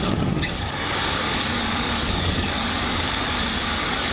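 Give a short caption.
Freefall wind rushing over a helmet camera's microphone, a loud steady roar.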